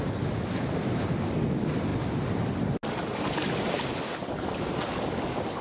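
Strong wind buffeting the microphone while waves break and wash against a concrete reservoir bank. About halfway through there is a split-second gap in the sound.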